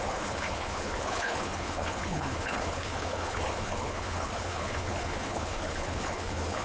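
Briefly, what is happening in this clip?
Thick pork panang curry bubbling in a pot over full heat, with small pops, over a low steady hum.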